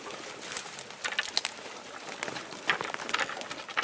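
Footsteps pushing through brush on the forest floor: irregular snaps and crackles of twigs and dead leaves, with spruce branches brushing past.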